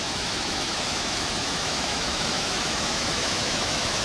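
Steady rush of a waterfall pouring down rock steps into a pool.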